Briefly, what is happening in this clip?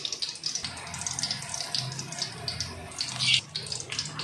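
Chicken pieces deep-frying in hot oil: a steady sizzle full of crackles and pops. The oil sputters more than usual because of the egg on the chicken.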